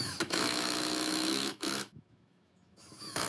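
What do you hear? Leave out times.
Hitachi cordless impact driver driving screws into a wooden chair frame.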